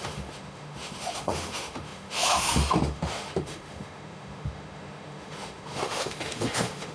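An American Shorthair and a Ragdoll cat play-fighting on a tatami mat: scattered bumps and scuffles of paws and bodies, with a louder rustling scuffle about two and a half seconds in.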